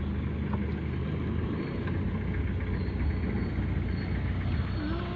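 Vehicle engine running steadily with a low rumble, heard from inside the cabin while driving.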